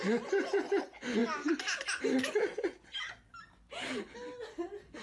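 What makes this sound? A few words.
baby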